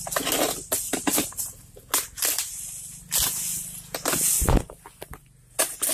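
Blade of a long oil palm harvesting pole hacking into the fibrous frond and fruit-bunch stalks of an oil palm: repeated sharp chops and crunching, crackling cuts with the rustle of fronds, and one heavy thump a little past halfway.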